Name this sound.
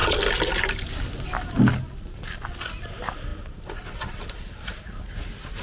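water pouring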